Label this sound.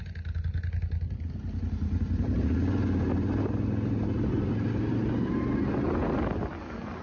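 ATV engine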